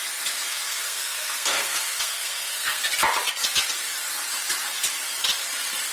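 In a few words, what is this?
aerosol spray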